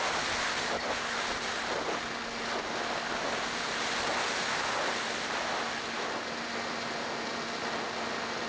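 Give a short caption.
Wind rushing over the onboard camera's microphone on an FPV aircraft in flight.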